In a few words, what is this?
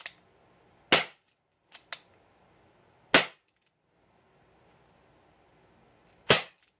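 air pistol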